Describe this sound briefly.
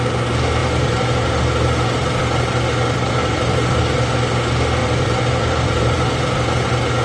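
A steady, unchanging mechanical whir of a running motor, holding one even pitch with no revving or passing engines.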